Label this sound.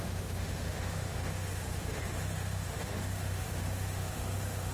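diesel tractor engine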